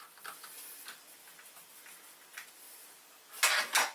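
Small screwdriver working a screw in the plastic base of a laptop, giving faint scattered ticks. Just before the end comes a louder, brief scraping clatter as the laptop is handled.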